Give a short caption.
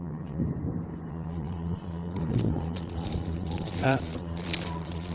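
Dogs sniffing and licking close to the microphone, with small wet clicks, over a steady low hum.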